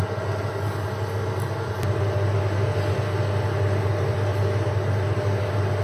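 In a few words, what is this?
machine hum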